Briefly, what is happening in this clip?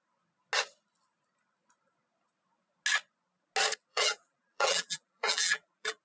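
Metal spoon scraping and knocking against a ceramic dish as masala-coated onion rings are pushed out onto a plate. A few single scrapes.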